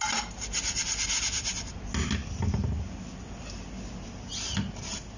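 Frying pan being shifted and swirled on a glass-top hob, with quick repeated scraping, then set down with a knock about two seconds in. Near the end, a few light taps as a spatula prods the pancake in the pan.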